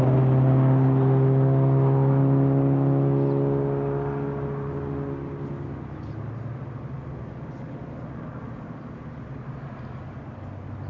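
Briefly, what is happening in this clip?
MGB GT engine running hard as the car passes close by at speed.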